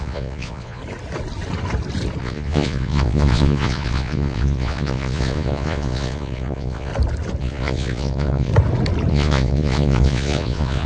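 Kayak being paddled: water splashing and dripping off the paddle blades with each stroke, over a steady low rumble of wind on the microphone. Two sharper hits stand out, about a third of the way in and again about three-quarters through.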